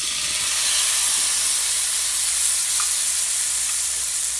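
Chicken cooking water poured into a hot, oiled kadai of fried chicken and onions, sizzling as it hits the pan. A steady sizzle starts suddenly and eases a little toward the end.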